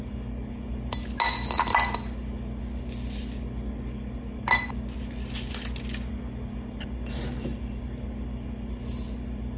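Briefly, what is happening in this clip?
Metal kitchen utensils clinking now and then: a spoon against a stainless steel mixing bowl and a brass pestle in its mortar, some clinks ringing briefly.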